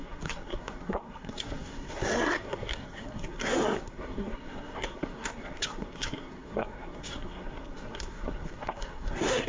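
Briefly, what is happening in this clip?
Close-miked eating of glazed chicken thighs: wet chewing and small mouth clicks throughout.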